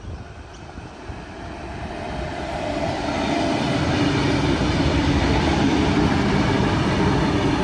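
Double-deck electric passenger train running past a station platform: the rumble of wheels on rail grows louder over the first three or four seconds, then holds steady, with a steady motor whine over it.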